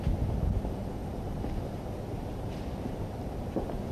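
A few faint footsteps on steel floor plates, roughly a second apart, over a steady low rumble.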